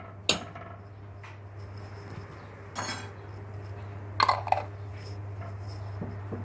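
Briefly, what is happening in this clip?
A plastic spoon knocking and scraping against a metal pot while stirring meat in tomato sauce, in irregular knocks.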